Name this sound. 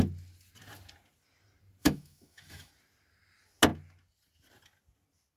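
impacts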